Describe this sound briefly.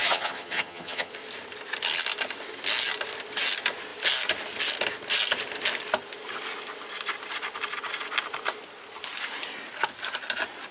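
Hand ratchet wrench clicking in runs of quick strokes, stopping and starting, as a bolt is worked inside a 125cc motorcycle engine's crankcase, over a faint steady hum.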